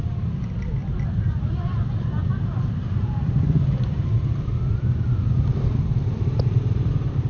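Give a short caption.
Road traffic: a steady low engine rumble of passing and running vehicles.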